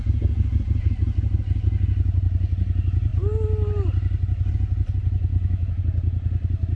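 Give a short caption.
Motorcycle engine running steadily while being ridden.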